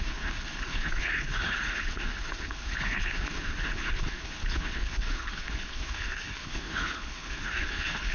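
Footsteps crunching through shallow snow at a slow walking pace, a crunch every second or two, over a steady low rumble of wind on the microphone.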